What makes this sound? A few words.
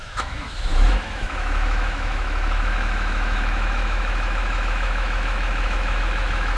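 tractor engine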